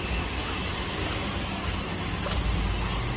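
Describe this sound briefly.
Street traffic: car engines running low.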